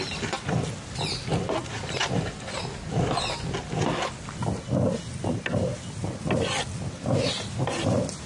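Hands swishing and rubbing goat intestines in a metal basin of hot water to clean them, with irregular wet splashes and swishes.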